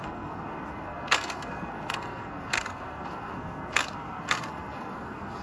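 Wind buffeting the microphone in a steady rush, broken by about eight short sharp clicks at irregular intervals.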